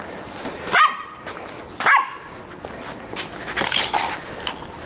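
Samoyed puppy giving two short high barks about a second apart, followed by a run of light clicks and knocks as it noses a plastic cup about on paving tiles.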